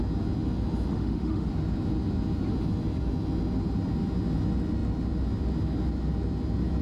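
Boeing 737-800 cabin noise by the wing: the CFM56-7B turbofan engines run steadily, a deep even rumble with a few faint steady high tones on top, as the airliner rolls along the runway.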